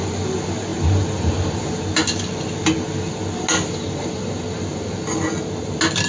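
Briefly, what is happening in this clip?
Chicken aloo kababs sizzling in hot oil in a kadai, with a steady hiss of frying. A metal slotted spoon clinks and scrapes against the pan a dozen or so times at irregular intervals as the fried kababs are lifted out.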